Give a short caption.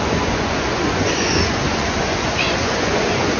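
Steady wash of ocean surf breaking on a beach, with a few low gusts of wind buffeting the microphone.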